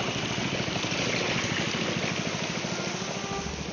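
Small boat's motor running steadily with a rapid, even putter, over the rush of water.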